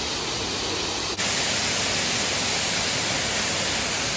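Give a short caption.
Steady rushing roar of Brandywine Falls, a waterfall, an even hiss with no pauses.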